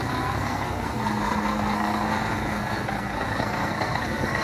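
Scania truck's diesel engine running steadily at low revs close by.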